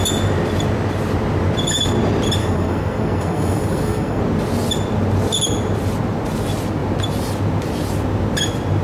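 Frottage rubbing: short, scratchy, squeaking strokes of a drawing stick across paper pressed against a wall, in small clusters a few seconds apart, over a steady background hum.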